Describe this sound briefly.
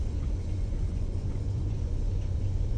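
Steady, loud low rumble of wind buffeting the microphone, with a few faint small ticks.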